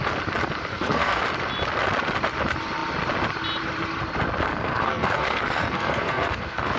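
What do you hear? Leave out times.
A bus driving along a road, heard from an open window: a steady mix of engine and tyre noise with wind on the microphone.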